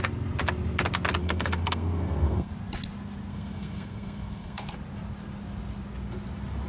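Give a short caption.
Computer keyboard typing.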